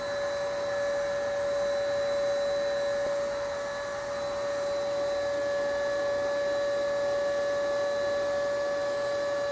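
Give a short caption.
Electric paint sprayer running steadily with a high motor whine and a hiss of air, spraying paint onto a motorcycle frame.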